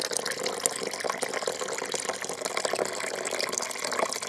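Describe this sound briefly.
A thin stream of coffee pouring steadily into a porcelain cup, splashing into the coffee already in it.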